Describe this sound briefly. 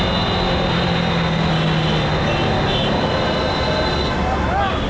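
Steady road and traffic noise from riding a motorcycle slowly through busy city traffic, with vehicle horns honking several times.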